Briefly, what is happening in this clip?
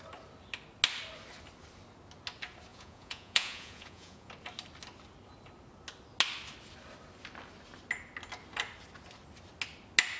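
Camshaft bearing cap bolts on a Toyota 3S-FE twin-cam cylinder head being broken loose in turn with a wrench.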